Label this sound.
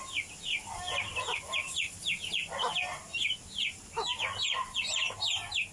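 chicks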